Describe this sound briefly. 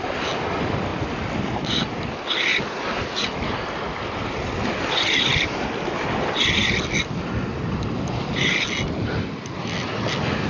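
Wind buffeting the microphone and surf washing against jetty rocks, a steady rushing noise. About a dozen short bursts of higher hiss break through it at irregular intervals.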